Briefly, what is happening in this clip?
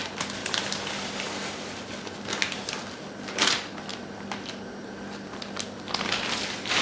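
Plastic bag of shredded cheese crinkling as it is handled and shaken, in a series of short rustles.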